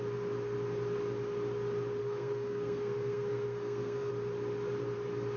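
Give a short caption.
Steady machine hum with one strong, constant pitched tone, from woodshop machinery left running.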